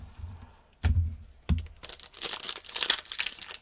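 A few low thumps, then the foil wrapper of a 2019-20 Optic basketball card pack crinkling and tearing as it is ripped open, starting about halfway through.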